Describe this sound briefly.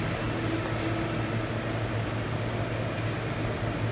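Steady low hum and rumble of subway station ambience, with a faint held tone above it and no speech.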